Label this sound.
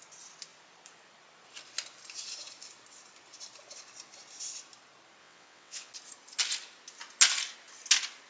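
rice paper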